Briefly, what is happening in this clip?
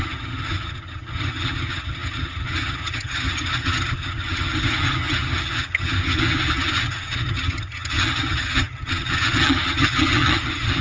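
A mountain bike rattling down a rocky, gravelly trail: tyres crunch over loose stone, with scattered knocks from the bike, under a heavy low wind rumble on the camera's microphone.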